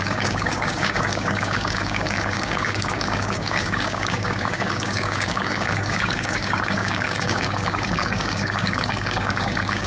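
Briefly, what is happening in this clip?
Chicken afritada stew simmering in a pot on the stove: a steady fine bubbling crackle, with a low steady hum underneath.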